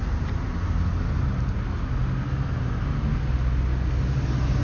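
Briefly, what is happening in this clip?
Stray cats meowing.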